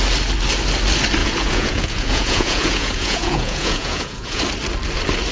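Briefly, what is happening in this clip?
Black plastic garbage bag rustling and crinkling as gloved hands rummage through the vegetables inside it, a dense, irregular crackle throughout.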